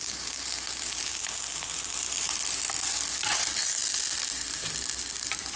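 Scrambled eggs still sizzling faintly in a hot nonstick frying pan with the heat just turned off, while a plastic spatula scrapes and taps against the pan, lifting the eggs out. The sizzle and scraping swell briefly a little past halfway.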